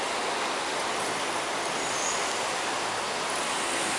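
Steady rumble of road traffic and a receding train at a railway level crossing, with no warning bell sounding.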